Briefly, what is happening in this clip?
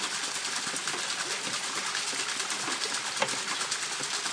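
Water pouring from a bamboo trough onto a homemade water wheel, a steady rushing splash, with one sharp click late on.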